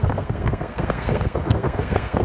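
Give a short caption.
Diesel-hauled commuter train running alongside at speed.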